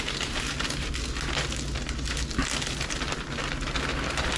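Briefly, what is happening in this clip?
Plastic zipper bag crinkling as crushed Cap'n Crunch crumbs are shaken out of it onto a plate, a steady fine crackly rustle.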